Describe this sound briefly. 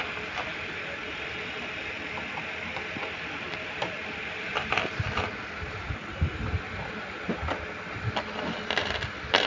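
Galvanized steel strips and small brass screws and hooks clinking and tapping against each other as they are handled on a wooden table, with scattered sharp metallic clicks.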